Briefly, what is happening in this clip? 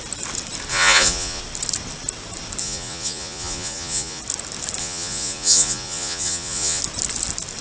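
Great tits pecking and hopping on the frozen feeder close to the microphone: sharp clinking taps and scratches.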